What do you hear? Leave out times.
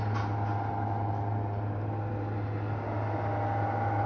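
Steady hum of tyre-shop machinery.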